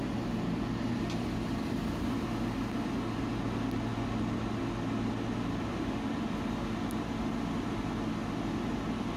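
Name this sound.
wood stove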